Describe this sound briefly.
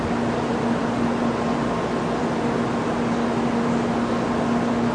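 Steady station hum and rumble: a constant low tone at one pitch over an even wash of noise, holding its level throughout.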